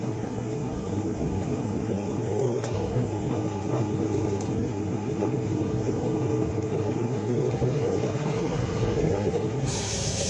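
Z 20821, a Z 20500-series (Z2N) double-deck electric multiple unit, accelerating: its traction equipment whines in several tones that climb steadily in pitch over the running rumble. A hiss joins in near the end.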